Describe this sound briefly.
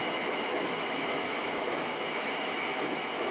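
Hankyu electric commuter train running, heard from inside the front of the car: a steady running noise with a high whine.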